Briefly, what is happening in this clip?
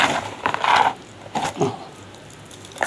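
Fingers pressing rice stuffing into a hollowed zucchini by hand: a few short, wet crunching squelches.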